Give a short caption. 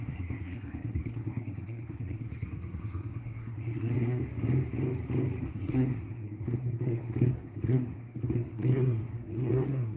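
Twin-cylinder engine of a Rebel 170 cruiser motorcycle idling steadily through its stock dual exhausts.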